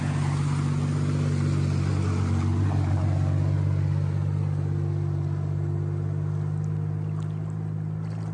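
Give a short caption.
Pickup truck with a snorkel wading through deep water.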